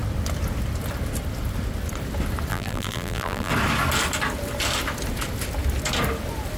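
Steady rain with scattered drops pattering, and a brief louder noise about three and a half seconds in.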